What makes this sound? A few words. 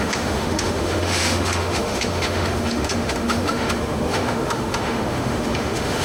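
wrench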